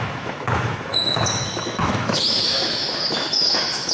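Basketball dribbled on a gym floor, a few sharp bounces about two-thirds of a second apart. From about one and a half seconds in, high-pitched sneaker squeaks on the court.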